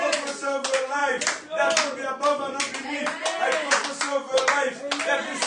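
Several people clapping their hands in a quick, steady rhythm, about three claps a second, with raised voices calling out over the clapping.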